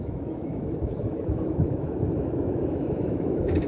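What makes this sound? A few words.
tram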